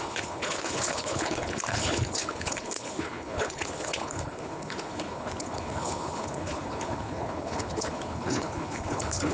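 Wind rumbling across the microphone outdoors on the ice, with scattered small clicks.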